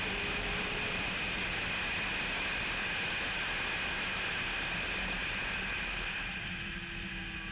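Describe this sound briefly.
Yamaha YZF-R6 inline-four engine running hard at high revs, heard from an onboard camera under heavy wind noise.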